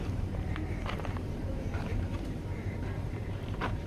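Footsteps on a rocky path of jagged limestone: a few sharp clicks of shoes striking and scuffing loose stones, over a low steady rumble.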